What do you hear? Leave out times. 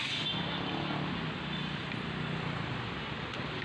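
Street traffic noise.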